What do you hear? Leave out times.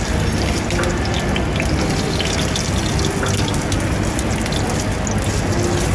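Egg and seafood mixture sizzling in a hot cast-iron pan over a lit gas burner.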